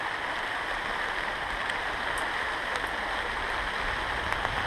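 Steady rushing of shallow river rapids over rocks, mixed with falling rain, with a few faint ticks of raindrops.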